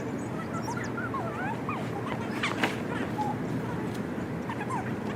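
Short animal calls, thin chirps that slide up and down in pitch, scattered through a steady low background noise, with one sharp click about two and a half seconds in.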